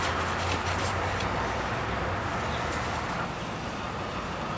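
Steady outdoor background noise, a low rumble with hiss, easing slightly about three seconds in, with a few faint clicks in the first second and a half.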